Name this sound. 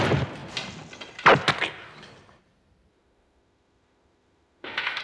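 thud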